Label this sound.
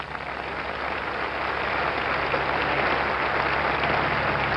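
crowd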